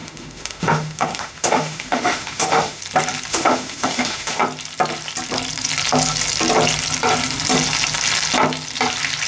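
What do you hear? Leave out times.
Green chillies and urad dal sizzling in hot ghee in a non-stick kadai.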